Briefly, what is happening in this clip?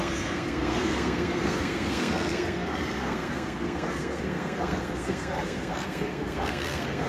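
Supercross dirt bikes running laps of the track inside an enclosed stadium, several engines blending into a loud, steady drone, with voices from the crowd over it.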